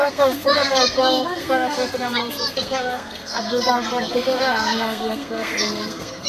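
A young woman's voice speaking in Bengali, answering a question in a higher-pitched voice.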